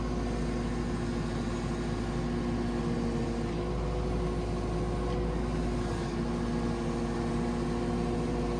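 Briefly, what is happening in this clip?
JCB 4CX backhoe loader's diesel engine running under hydraulic load as the backhoe digs, heard from inside the cab, its note rising and falling with the work.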